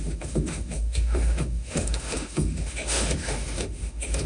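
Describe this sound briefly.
Victorinox pocket knife's steel awl being twisted back and forth to bore through a softwood block: faint, irregular scraping and rubbing of steel reaming into wood.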